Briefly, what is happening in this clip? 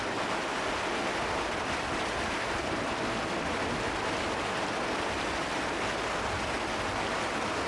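Steady loud rushing of wind and water on a motorboat under way across choppy water.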